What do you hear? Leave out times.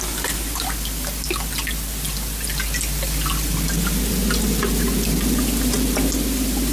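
Water dripping and trickling, with many small scattered clicks and a few brief pitched sounds.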